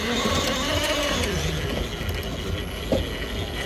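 RC rock crawler's electric drive motor and geartrain whining as the truck crawls up rocks, the pitch rising and falling with the throttle during the first couple of seconds, with a short click about three seconds in.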